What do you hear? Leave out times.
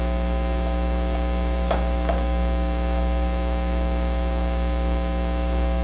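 Steady electrical mains hum with a few faint clicks, from buttons being pressed on a Roland MV-8800 workstation while browsing for a bass sound.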